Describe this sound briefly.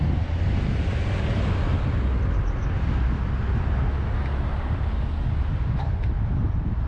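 Wind buffeting the microphone of a bike-mounted action camera, with a steady low rumble of tyre and road noise as a road bike rolls along.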